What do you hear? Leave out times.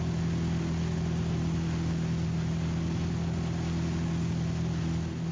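Motorboat engine running steadily at wake-surfing speed, a constant low drone.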